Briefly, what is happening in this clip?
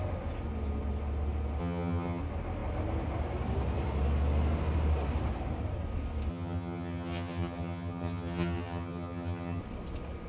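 Onboard sound of a Scania L94UB single-deck bus on the move: a deep diesel drone with a whine that rises and falls in pitch as it pulls through the ZF gearbox.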